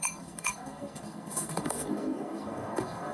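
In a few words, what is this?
fork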